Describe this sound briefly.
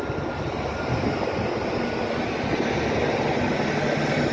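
Steady rumble of motor traffic with a faint whine that slowly changes pitch.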